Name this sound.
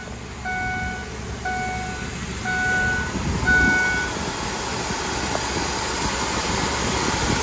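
truck engine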